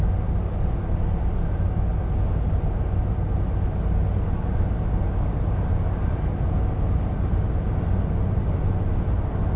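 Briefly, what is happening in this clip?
Scania R520 truck cruising on a motorway, heard from inside the cab: a steady low engine drone mixed with tyre and road noise.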